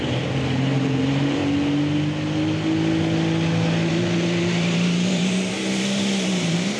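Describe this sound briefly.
Turbocharged diesel engine of a Limited Pro Stock pulling tractor revving at the starting line, its pitch climbing steadily.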